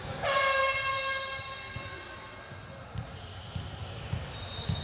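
Basketball being dribbled on a hardwood gym floor, a thump every half second to second. A loud pitched tone sounds about half a second in and fades out over the next two seconds.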